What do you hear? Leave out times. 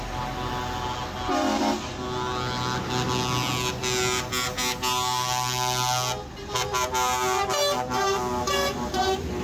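Heavy lorries rumbling past one after another with their diesel engines running, sounding air horns.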